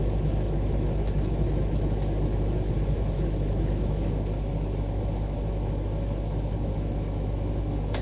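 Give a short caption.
Metal lathe running while a 6 mm counterbore cutter feeds into a drilled steel bar.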